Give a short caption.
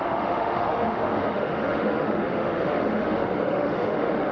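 Shanghai Metro Line 2 train running between stations, heard from inside the carriage: a loud, steady running noise of wheels on rail and the train's drive, with no change in pace.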